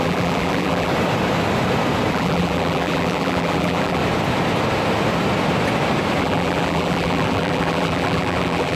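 Steady rush of a fast glacial river pouring over boulders, an even unbroken noise of white water.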